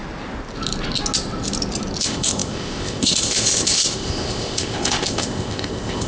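An irregular string of light, sharp clicks and rattles, like small hard objects being handled, bunched mostly between about a half and four and a half seconds in.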